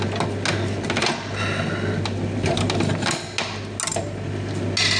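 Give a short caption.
Kitchen handling sounds: jars and bottles clinking on the fridge door shelves and a spoon clicking against a cup in quick runs, with a few louder knocks, over a steady low hum.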